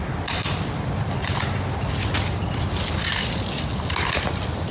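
Airsoft pistol shots: faint sharp snaps about once a second, several of them quick double clicks.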